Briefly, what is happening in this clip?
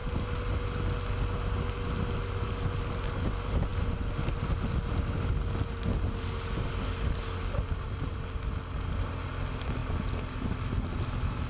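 Wind rushing over the microphone on a motorcycle riding a rain-soaked road, with the hiss of tyre spray and a faint engine drone that slowly rises and falls in pitch.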